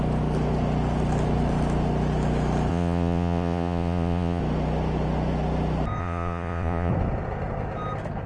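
Arc welding on a steel sign framework: a steady crackling hiss over a low, even motor drone, which cuts off abruptly about six seconds in. After that it is quieter, with a few sharp clicks near the end.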